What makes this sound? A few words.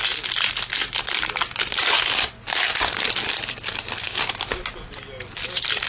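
card pack wrapper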